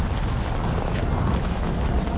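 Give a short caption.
Strong wind buffeting an action camera's microphone: a steady, loud, low rumble.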